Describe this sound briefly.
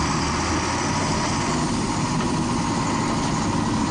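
Fire engine driving, its engine and road noise loud and steady inside the crew cab.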